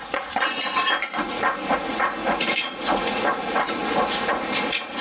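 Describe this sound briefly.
Hammer blows on red-hot steel on an anvil, forging a knife blank.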